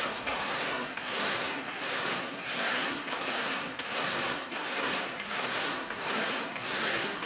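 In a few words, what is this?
climbing machine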